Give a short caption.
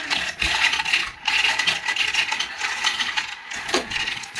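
Many glass marbles clattering down a plastic marble run: a dense, continuous rattle of rapid clicks as they spin round a funnel bowl and drop through the plastic tubes and tracks.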